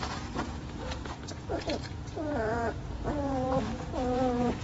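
Four-week-old sheepadoodle puppy whining: about four drawn-out, wavering cries, one after another, starting about two seconds in.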